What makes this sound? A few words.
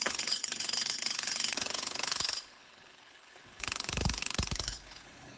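jackhammer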